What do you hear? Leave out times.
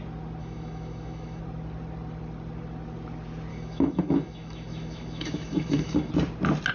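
A steady low hum.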